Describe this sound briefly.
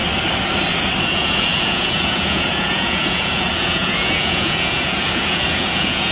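Large stadium crowd making a steady, loud din during a football penalty shootout.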